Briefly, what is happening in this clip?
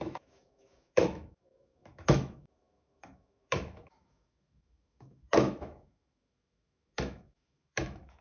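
Glass jam and honey jars set down one after another into clear plastic organiser bins.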